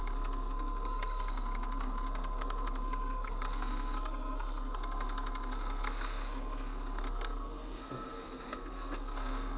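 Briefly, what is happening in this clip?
A steady hum with a constant tone, with short high chirps scattered over it. Brief falling squeaks come mostly about a quarter and half way through.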